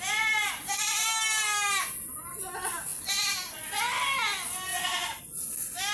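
Goats bleating: a series of about five high-pitched bleats, each rising and falling in pitch, with short gaps between them.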